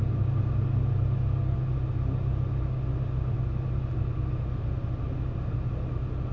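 Race car engine idling steadily, a low, even throb with no revving.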